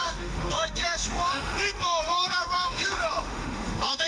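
A man speaking into a microphone, amplified through a portable loudspeaker, over a low steady rumble of road traffic.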